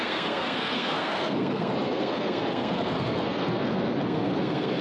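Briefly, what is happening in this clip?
Loud, steady rush of wind buffeting the microphone of a camera mounted on a hang glider in flight.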